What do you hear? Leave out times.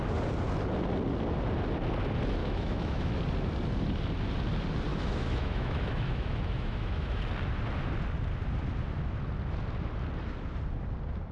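Wind rushing over a helmet-mounted camera's microphone during a parachute canopy descent.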